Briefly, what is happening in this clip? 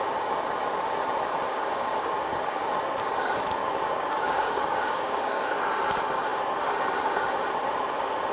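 Bench fume extractor fan running, a steady rushing hiss that starts abruptly and holds an even level throughout.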